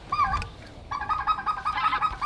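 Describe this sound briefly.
Geese calling: rapid strings of short, high yelping notes in several bursts.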